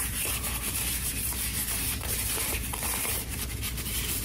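Clear plastic zip-lock bag rustling and crinkling as it is handled and a small wrapped part is slid out of it: a faint run of small crackles.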